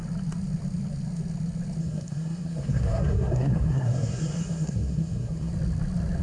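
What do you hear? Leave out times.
Steady low underwater drone picked up through a camera housing.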